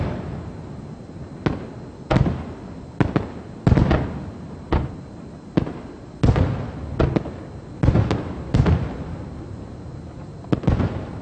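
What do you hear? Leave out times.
Japanese aerial firework shells bursting in a display.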